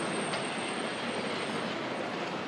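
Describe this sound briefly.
Vintage two-car tram rolling past on street rails.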